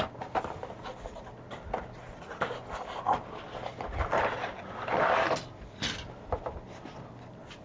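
Thin cardboard kit box being handled and opened, with plastic model sprues slid out of it: a string of short rustles and scrapes of card and plastic, the loudest about five seconds in, dying down near the end.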